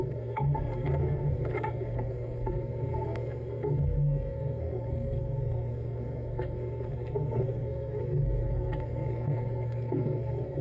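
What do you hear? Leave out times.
A fishing boat's engine running with a steady low hum, broken by occasional sharp knocks and thumps.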